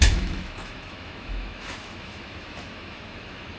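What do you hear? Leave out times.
Off-camera handling noises: rustling and shuffling.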